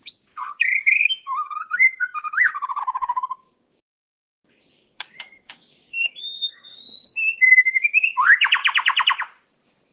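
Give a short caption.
White-rumped shama (murai batu) singing: varied whistled phrases broken by fast rattling trills.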